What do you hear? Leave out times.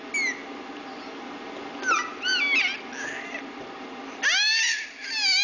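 Baby squealing in very high-pitched shrieks: a brief squeak, a few short chirping squeals.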